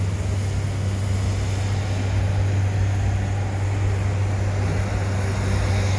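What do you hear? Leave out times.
A slow-moving Canadian Pacific double-stack container train rolling past, with a steady low engine drone.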